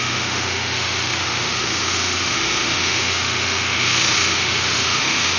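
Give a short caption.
Steady machine-like hum with a hiss over it that swells a few times.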